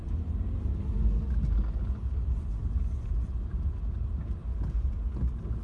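Car heard from inside the cabin while creeping slowly along a rough dirt track: a steady low engine and tyre rumble.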